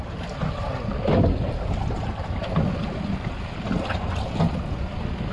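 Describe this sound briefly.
Wind buffeting the microphone over the wash of waves against a drifting boat's hull, a steady low rumble.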